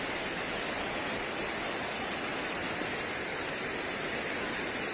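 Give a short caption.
Steady rushing water of a waterfall.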